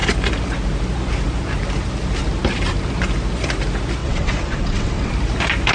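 Fresh leaf lettuce rustling and crinkling faintly as the leaves are pressed down by hand onto a sandwich, with a single light tap a little before the middle. Near the end comes a much louder burst of crackling and clatter from handling something on the counter.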